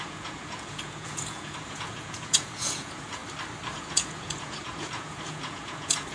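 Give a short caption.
Mouth sounds of a person eating rice and chicken by hand: chewing with scattered short, sharp smacking clicks.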